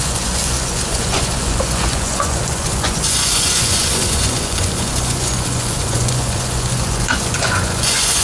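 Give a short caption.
Sauced ribs sizzling on a hot barrel grill, a steady hiss.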